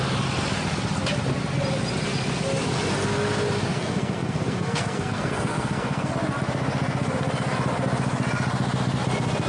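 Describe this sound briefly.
Small motorcycle engines running along a street, with a steady low pulsing engine note.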